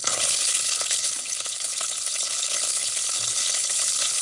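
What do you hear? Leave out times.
Cooking oil heating in a stainless steel pot.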